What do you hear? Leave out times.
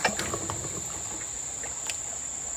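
A steady high-pitched insect drone.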